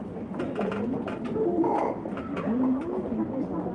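Indistinct chatter of several people talking at once, with no single clear voice.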